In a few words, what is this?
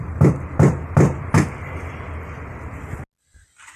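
knocking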